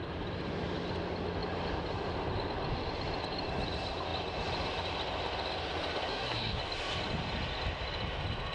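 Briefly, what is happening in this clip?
Freight train passing.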